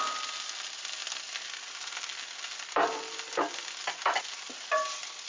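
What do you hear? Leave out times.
Thin slices of beef frying in a hot cast-iron skillet. A faint sizzle with a few sharp clicks comes first.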